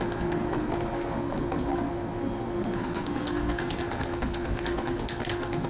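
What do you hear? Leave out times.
A steady low hum held on one pitch, with scattered light clicks and ticks on top of it.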